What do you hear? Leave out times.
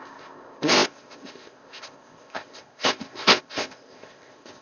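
Metal snow shovel scraping and chopping at packed snow and ice in quick, irregular strokes, with sharp knocks as the blade strikes the hard surface.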